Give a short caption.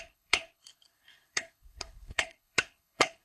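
Ball-pein hammer striking a steel punch held against the rusted final drive housing of a David Brown 990 tractor, to knock a rusted-in part loose.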